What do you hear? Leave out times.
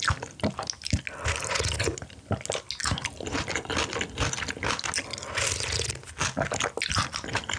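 Close-miked eating sounds from a meal of oysters and oyster cold soup.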